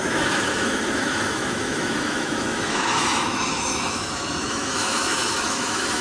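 Hand-held gas torch running steadily with an even hissing roar as its flame heats a sweated copper pipe joint to loosen the solder.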